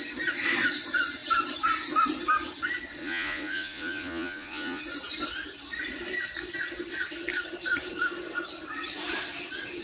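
Birds chirping, many short calls over one another, over a steady low hum.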